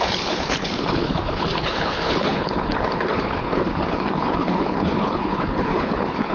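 Wind rushing over the camera's microphone while a mountain bike rolls downhill over loose stones and rock, the tyres crunching and the bike rattling with frequent small clicks and knocks.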